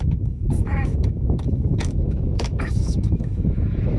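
Irregular metallic clicks and clinks of hands and tools working at a snowmobile's chaincase and sprocket, over a steady low rumble.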